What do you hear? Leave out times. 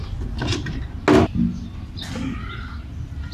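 Small metal hand tools and bolts clinking during bolt fitting on a motorcycle engine cover.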